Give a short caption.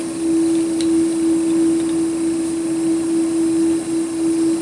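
A steady low hum at one pitch, with a few faint light clicks.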